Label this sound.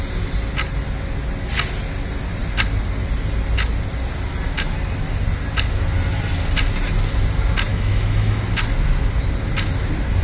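ticking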